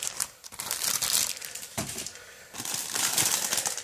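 Clear plastic bags crinkling as bagged plastic model-kit runners are lifted and shuffled in a cardboard box, in irregular rustling bursts, with a single sharp knock about halfway through.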